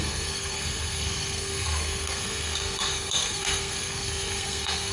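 A metal spoon clinks against white ceramic dishes as a bowl of tahini sauce is tipped out and scraped into a small dish. There are about six sharp clinks from about two seconds in, over a faint steady hum.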